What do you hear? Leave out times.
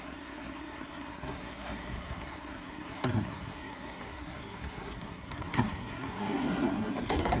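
Mack LEU garbage truck with a McNeilus Atlantic front-loader body and Curotto-Can arm.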